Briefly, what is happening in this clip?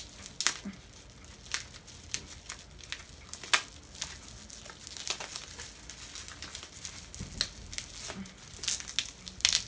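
Packaging crinkling and rustling in irregular short crackles as a makeup item is handled and unwrapped, with some tearing.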